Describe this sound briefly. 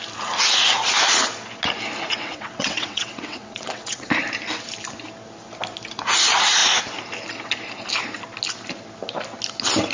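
A person eating close to the microphone: chewing rice mixed with stewed lamb and potatoes, with chopsticks clicking and scraping against a ceramic bowl.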